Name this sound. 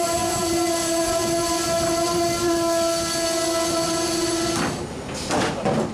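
train brakes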